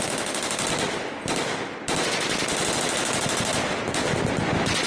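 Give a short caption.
Machine guns firing on a crowded firing line: long and short bursts of automatic fire from several guns, often overlapping, with brief lulls between them.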